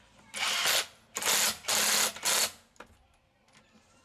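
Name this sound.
impact wrench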